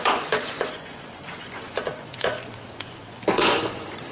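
Steel pliers clicking and clinking as they work a wire connection, a few short sharp clicks, then a louder metal clatter about three and a half seconds in as the pliers are set down on the workbench.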